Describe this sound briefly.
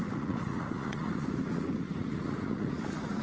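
Steady wind noise on the microphone over small waves washing onto a sandy shore.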